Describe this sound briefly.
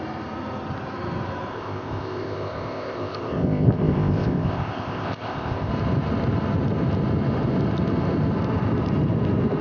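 Sur-Ron Light Bee electric dirt bike riding along, its motor whining in several thin tones whose pitch drifts slowly with speed, over a steady rush of tyre noise on wet pavement and wind on the microphone.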